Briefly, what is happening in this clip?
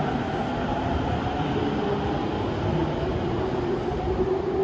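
Subway train moving along an underground station platform: a steady, loud rumble of wheels on rail, with a whining tone that shifts in pitch.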